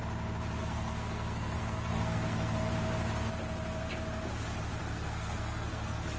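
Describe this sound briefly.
Tractor engine idling steadily, with a constant high whine running over its low note.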